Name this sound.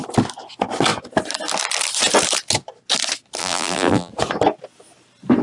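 foil wrapper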